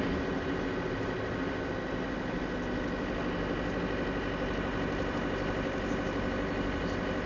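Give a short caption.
Steady drone of a vehicle's engine and road noise heard from inside its cab while driving at an even speed, with a constant low hum.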